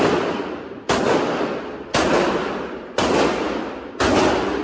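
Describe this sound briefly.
Shots from an M4-style rifle fired one at a time in an indoor range.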